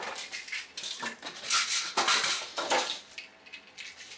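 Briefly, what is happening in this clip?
Small hard objects clattering and knocking together in irregular bursts as they are rummaged through and dropped into a backpack.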